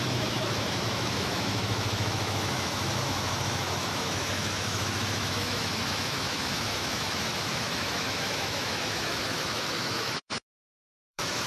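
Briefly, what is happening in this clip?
Heavy rain falling, a steady hiss with water running. A low hum lies under it in the first part.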